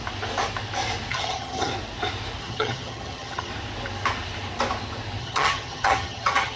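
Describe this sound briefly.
Wire basket of a bulb-changer pole clicking against a plastic remote-control lamp holder as it is twisted into a ceiling socket. Faint scattered ticks.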